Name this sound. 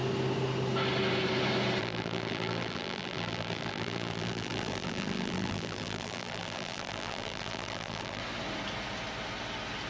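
diesel engine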